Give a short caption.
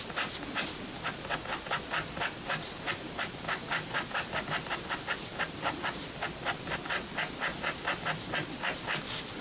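Fine-liner pen hatching on textured paper.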